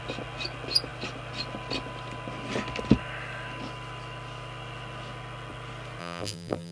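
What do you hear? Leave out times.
Scattered clicks and knocks from handling a CB radio and fitting its coax plug, over a steady low electrical hum.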